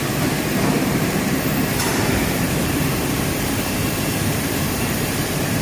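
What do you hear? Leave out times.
Steady noise of a running food-processing washing and conveying line: churning water in a bubble washer with its spray bars, and conveyor drive motors.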